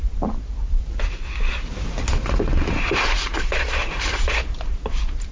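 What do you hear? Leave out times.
Wooden spoon working through grilled eel and rice in a plastic box: scattered taps and clicks.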